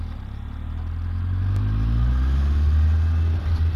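2006 Kawasaki Z750's inline-four engine through its quiet stock exhaust, pulling away with the pitch rising for about two seconds, then holding steady.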